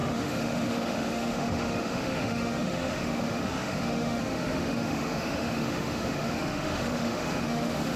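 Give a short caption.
Diesel engine of a JCB 3DX backhoe loader running at a steady speed while the backhoe digs, with a few faint knocks.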